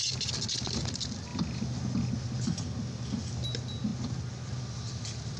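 Rustling and scattered small ticks of a hamster scrambling and pawing in a hand held close to the microphone, with a denser burst of rustling near the start, over a steady low hum.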